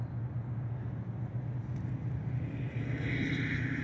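Road traffic running steadily at a level crossing, getting louder about three seconds in as a van drives past over the tracks.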